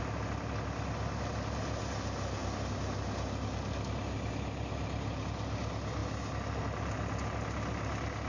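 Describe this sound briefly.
Tractor diesel engine running steadily under load, driving a paddy thresher through its power take-off, with the threshing drum whirring along with it at an unchanging speed.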